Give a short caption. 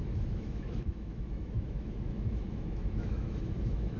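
Cabin noise inside an Airbus A321: a steady, loud low rumble of the engines and airframe.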